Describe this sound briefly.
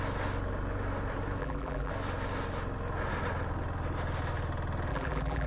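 KTM 390 Adventure's single-cylinder engine running at low speed over a rough, slushy track, with a few short knocks from the bumps.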